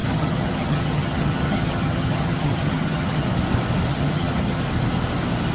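Steady low hum of running machinery, with a faint thin high tone above it.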